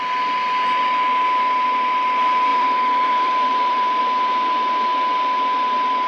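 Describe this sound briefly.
Connex CX-33HPC1 CB radio receiving a steady single-pitch test tone from a signal generator, heard through its speaker over a bed of receiver hiss. The signal is set low, near the receiver's noise floor, to find where the tone falls out into the static during a sensitivity (SINAD) check.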